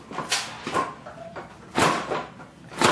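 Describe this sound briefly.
Folding electric wheelchair's rear alloy wheel being worked off its hub-motor axle: a few knocks and scrapes of wheel against axle and frame.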